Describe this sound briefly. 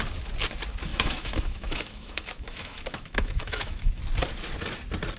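Clear plastic wrapping crinkling and tearing as it is slit with a box cutter and pulled away from a styrofoam-packed box, in irregular crackles and rustles.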